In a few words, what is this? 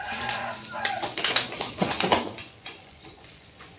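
animal call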